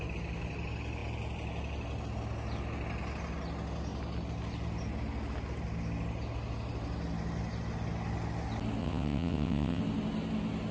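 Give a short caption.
Heavy road vehicle's engine running close by.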